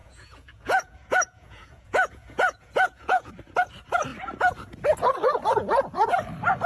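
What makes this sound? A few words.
dog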